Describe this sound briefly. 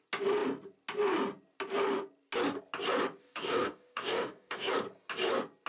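Hand files rasping on the metal burner head of an old blowtorch.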